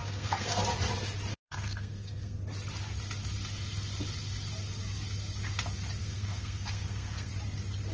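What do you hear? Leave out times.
Water boiling in a large steel stockpot, with cassava leaves cooking in it: a steady bubbling hiss over a low hum. One sharp knock sounds late on.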